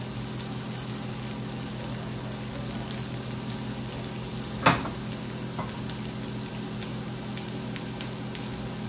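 Chopped onion, banana pepper and poblano pepper sautéing in butter in a pan on medium heat: a steady sizzle, with one sharp click about halfway through.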